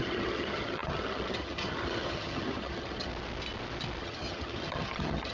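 Handling noise: a few sharp clicks and knocks, strongest at the start, about half a second in, and in a quick cluster of three near the end, with fainter ticks between, over a steady hiss and low hum.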